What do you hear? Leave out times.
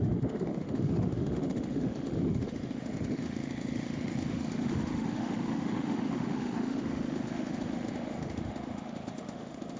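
DLE 55cc single-cylinder two-stroke petrol engine of a 30% scale RC Sbach 300 idling as the plane taxis, turning a 23x8 wooden propeller.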